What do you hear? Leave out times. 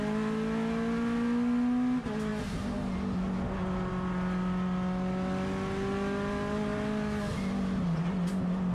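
Mitsubishi Lancer Evolution X race car's turbocharged 4B11 four-cylinder engine pulling hard, heard onboard. Its pitch climbs in each gear and drops again at the gear changes, several times over.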